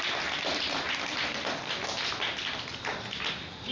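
A small audience clapping, a dense patter of hand claps that thins out and dies away about three and a half seconds in.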